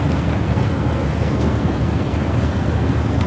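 Steady low rumble of a car ferry's engines under way, mixed with wind on the microphone.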